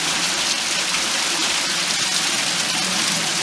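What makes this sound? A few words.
waterwheel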